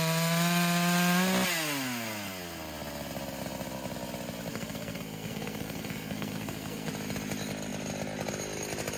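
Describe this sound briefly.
Pioneer P60 two-stroke chainsaw at full throttle cutting lengthwise through a log in a chainsaw mill.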